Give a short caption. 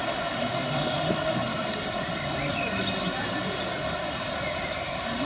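Rushing whitewater on a canoe slalom course's rapids, with a steady droning hum running underneath.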